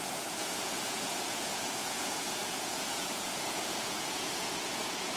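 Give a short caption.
Waterfall: a steady rush of falling water.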